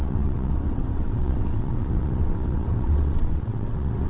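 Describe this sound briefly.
Car engine and tyre road noise heard from inside the cabin: a steady low rumble.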